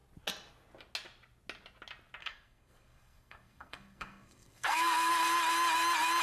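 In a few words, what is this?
grease gun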